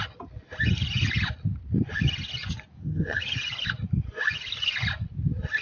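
Spinning reel being cranked in short bursts, about one a second, a whirring squeak with each run of turns as the rod is pumped and line wound in on a hooked fish. A low rumble runs underneath.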